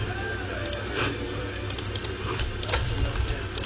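Several faint, scattered computer clicks over a low steady hum.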